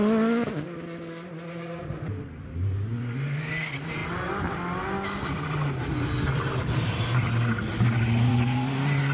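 Rally car engines on a stage: a Hyundai i20 WRC car accelerating away, its engine loud and then falling off about half a second in. From about two and a half seconds in, a second rally car's engine is heard approaching, rising in pitch and growing louder.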